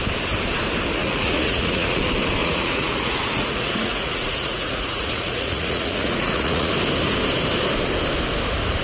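Sea surf breaking and washing up a sandy beach, a steady rushing noise that swells gently a couple of times.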